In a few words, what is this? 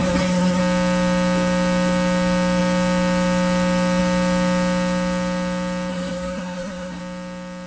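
mains hum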